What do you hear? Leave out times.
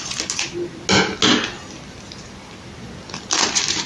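Scissors snipping through a plastic mailing bag.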